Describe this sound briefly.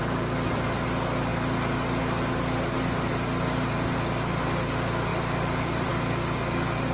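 Small-engine forage chopper running steadily while cassava stalks and leaves are fed in and chopped.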